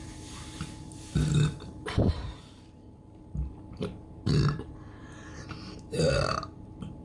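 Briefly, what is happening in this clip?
A woman burping over and over.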